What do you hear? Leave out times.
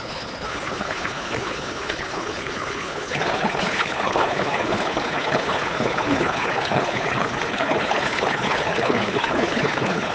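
Shallow rocky stream running steadily.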